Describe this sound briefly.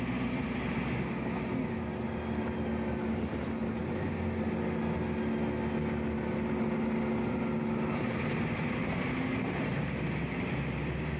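Scania DC09 9.0-litre five-cylinder diesel engine of a Scania N230UB bus running under load, with a ZF Ecomat automatic gearbox. The engine note rises and falls several times as the bus moves along and changes gear.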